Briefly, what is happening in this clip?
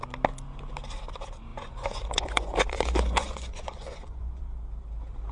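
Low rumble of a moving car's cabin.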